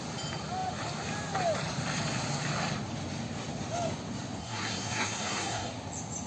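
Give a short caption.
A whole banana tree being dragged by an elephant over a paved path: a continuous scraping and rustling of trunk and leaves on the ground.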